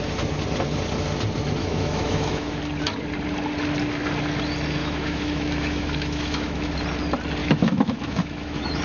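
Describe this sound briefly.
A commercial fishing boat's engine running steadily under wind and water noise.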